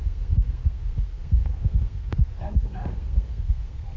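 Fingers rubbing and knocking on a phone's microphone: muffled, irregular low thumps and rumble that bury the sound around it, with faint voices underneath.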